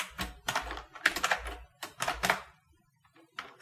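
Typing on a computer keyboard: a run of irregular key clicks, a pause of about a second, then a few more keystrokes near the end.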